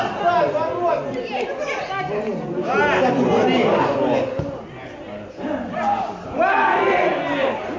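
Several voices calling and shouting over each other, with louder shouts about three seconds in and again near the end.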